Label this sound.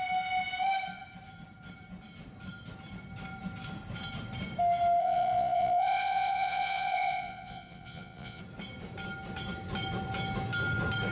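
steam whistle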